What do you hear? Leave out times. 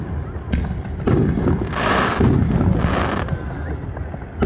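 Aerial firework shells bursting.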